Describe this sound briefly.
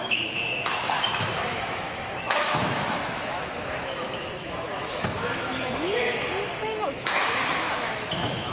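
Badminton rally in a large hall: racket strikes on the shuttlecock and footfalls on the court, coming as sharp, irregularly spaced cracks throughout, over a bed of spectator chatter.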